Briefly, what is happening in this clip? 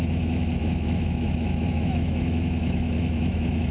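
Formula Offroad race car's engine heard from inside the cockpit.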